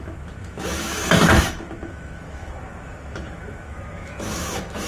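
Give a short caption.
Power drill running in a few short bursts.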